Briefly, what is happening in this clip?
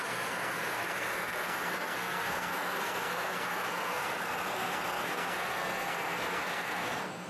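A workshop tool working the portrait, giving a loud, steady hiss.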